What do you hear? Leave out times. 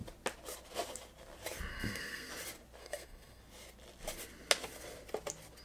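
Light plastic clicks and scraping as a Lego plate is pried by hand off the studs of a 3D-printed ABS Lego-compatible baseplate, a few sharp clicks scattered among softer rubbing.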